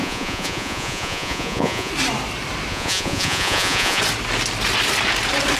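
Pots knocking together as a dark traditional steamer pot is seated on an aluminium pot: two sharp knocks with a brief ring, one just after the start and one about one and a half seconds in. Near the end comes a run of crackly rustling from a newspaper being handled.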